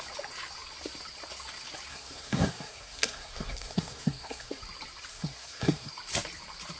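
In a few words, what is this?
running water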